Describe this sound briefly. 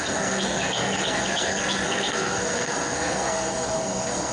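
Steady high-pitched insect drone.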